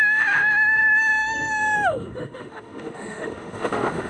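A roller-coaster rider screaming: one long scream that swoops up, holds steady for about two seconds, then falls away, followed by quieter ride noise.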